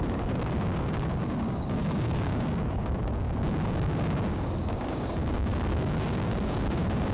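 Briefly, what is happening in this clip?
Dense, unbroken barrage of aerial firework shells bursting in quick succession during a castillo fireworks display, so loud that the recording stays near full level.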